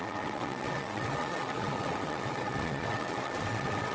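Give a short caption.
Pilot boat's engines running steadily while it runs alongside a cruise ship's hull, mixed with rushing water churned between the two hulls. A dense, steady rumble carries several constant whining tones on top.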